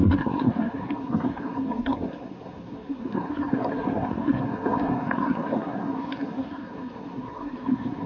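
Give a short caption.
Underwater ambience of snuba divers breathing from surface-fed regulators.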